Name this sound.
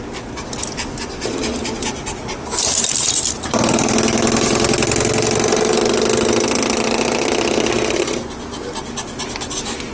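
dog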